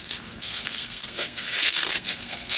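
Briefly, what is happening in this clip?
Plastic bubble wrap being pulled off a box and crumpled by hand: irregular crinkling and crackling.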